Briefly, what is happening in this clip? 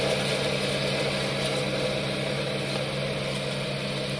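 Diesel engines of road-paving machinery, an asphalt paver and a tandem road roller, running steadily with a broad mechanical clatter, slowly getting quieter.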